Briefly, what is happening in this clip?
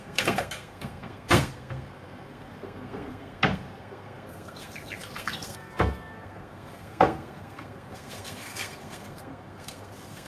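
Kitchen cooking-prep clatter: a series of sharp knocks and taps as cookware is set onto an electric hot pot and a knife strikes a plastic cutting board while cutting corn off the cob.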